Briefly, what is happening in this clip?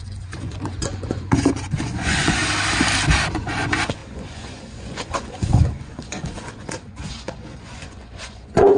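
Cardboard carton and polystyrene foam packing being handled during an unboxing: scraping, rubbing and small knocks as packing pieces are moved and lifted out.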